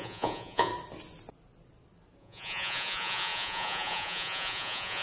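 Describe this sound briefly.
Hot oil and spices sizzling and crackling in a nonstick kadai, with many sharp pops.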